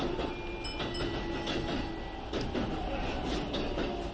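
Keikyu 1000 series electric train running over pointwork, its wheels knocking over the switch and crossing joints at irregular intervals above a steady rolling rumble. It is heard from inside the front of the train.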